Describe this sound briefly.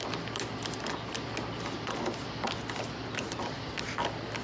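Hand screwdriver driving a door-panel screw with a cup washer through the door card into the door, giving a fast, irregular run of small sharp clicks.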